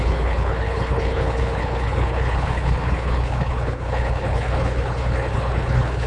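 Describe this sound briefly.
Heavy tow truck's diesel engine idling steadily, with a low rumble and a steady whine over it.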